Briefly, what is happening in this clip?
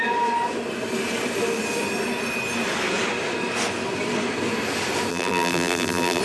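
Freight train of open-top hopper cars rolling past close by, its steel wheels squealing against the rails in several high-pitched tones that come and go and shift in pitch over a steady rumble.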